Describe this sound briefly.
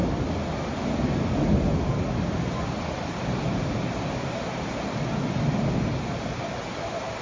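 Heavy downpour of rain pouring steadily onto a flooded street.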